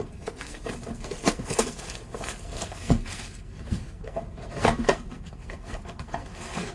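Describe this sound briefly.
A cardboard trading-card box being opened and handled.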